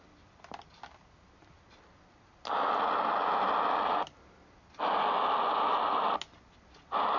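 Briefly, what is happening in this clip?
Grundig Yacht Boy 400 portable radio on AM giving loud hissing static with no station, as it is tuned up the band in 9 kHz steps.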